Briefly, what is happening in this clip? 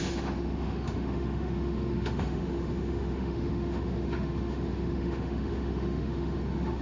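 Mack LE rear-loader garbage truck's diesel engine idling.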